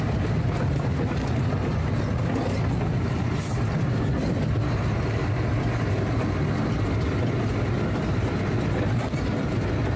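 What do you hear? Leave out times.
Diesel engine and running noise of an Ashok Leyland truck under way, heard from inside the cab: a steady, loud drone that keeps an even level throughout.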